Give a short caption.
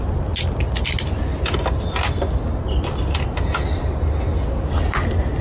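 Scattered small clicks, clinks and knocks of metal and plastic parts and tools being handled while a small four-stroke engine's carburettor side is put back together.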